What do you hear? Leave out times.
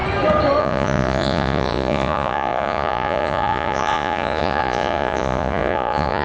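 Basketball being dribbled on a hardwood gym floor, repeated bounces, with voices calling out in a large, echoing gym.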